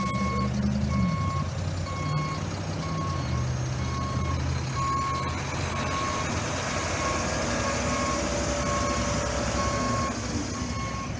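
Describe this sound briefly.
Mack CXU613 road tractor's diesel engine running as the truck moves on the lot.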